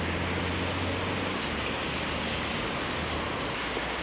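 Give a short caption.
Steady noise of heavy city road traffic on a wet, slushy multi-lane road.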